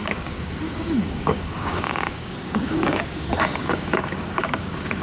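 Steady high-pitched insect chirring, with scattered clicks and knocks and brief snatches of faint voices.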